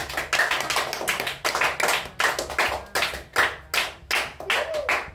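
Several people clapping their hands in a steady rhythm, about three claps a second.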